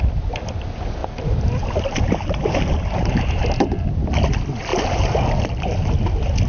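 Wind rumbling on the microphone, with water splashing as a channel catfish thrashes in a landing net beside a small boat, heaviest in the middle and later part.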